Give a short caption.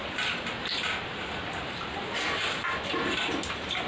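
Eating sounds of rice and bitter gourd bhujiya eaten by hand: irregular wet chewing and lip-smacking clicks, with fingers working the rice against a steel plate.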